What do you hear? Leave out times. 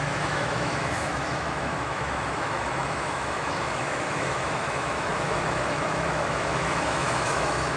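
Steady background noise, an even hiss over a low hum, with a few faint ticks.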